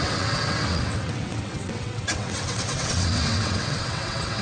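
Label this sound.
car engine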